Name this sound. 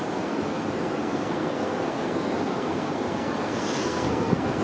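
wind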